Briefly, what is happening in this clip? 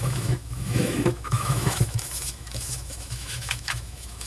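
A small square sheet of origami paper being folded and creased by hand.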